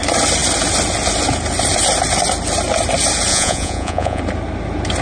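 Rustling and knocking of a clear plastic tub of small apples handled close to the microphone, with many short scrapes and taps that thin out near the end, over the steady low hum of a car engine idling.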